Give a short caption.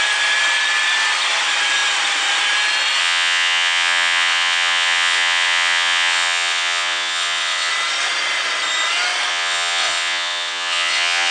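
Car engine and drivetrain whining, heard from inside the cabin while driving at speed, the pitch climbing and holding as the car accelerates and cruises.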